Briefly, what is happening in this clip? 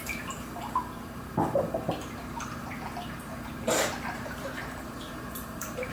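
Sharp, scattered taps and clinks as a whole coconut knocks against the rim of a glass while it is held upside down to drain through holes punched in its eyes.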